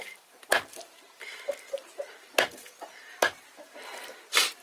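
A heavy knife chopping chicken on a wooden log chopping block, with four sharp chops spread over a few seconds and light clicks between them. The meat is a mature rooster's and is tough to cut.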